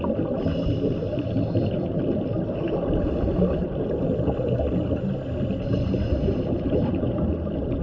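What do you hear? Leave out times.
Underwater sound of a scuba diver breathing through a regulator.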